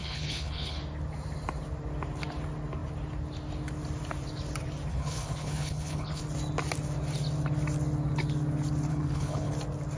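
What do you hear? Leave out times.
Spoon scraping and clicking in a foil food pouch while eating, with chewing, over a steady low hum.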